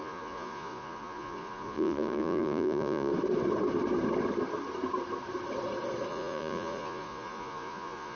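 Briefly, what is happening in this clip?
Scuba diver breathing through a regulator underwater. Each breath is a short high hiss on the inhale.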